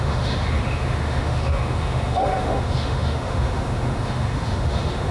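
Outdoor ambience: a steady low rumble, small birds chirping high and briefly, and a single dog bark about two and a half seconds in.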